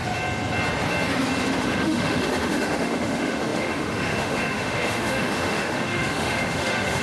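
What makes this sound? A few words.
freight train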